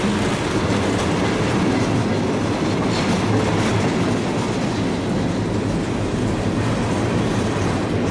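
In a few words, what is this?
freight train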